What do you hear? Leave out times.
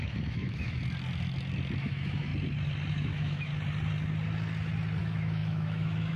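Mahindra 475 DI XP Plus tractor's four-cylinder diesel engine working under load, pulling a loaded sand trailer through soft sand where it has been getting stuck.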